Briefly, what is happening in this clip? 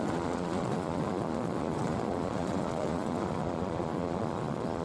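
Steady wash of sea water with some wind.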